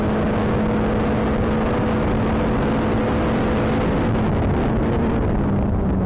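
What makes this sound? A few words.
race car engine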